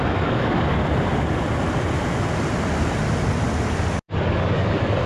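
Fast-flowing mountain stream rushing close to the microphone: a steady, loud rush of water with a heavy low rumble. It breaks off for an instant about four seconds in.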